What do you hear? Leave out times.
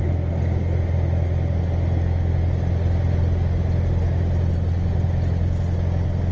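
A Cessna 150L's four-cylinder Continental O-200 engine and propeller drone steadily at low power, heard from inside the cabin, while the plane rolls out and slows on the runway.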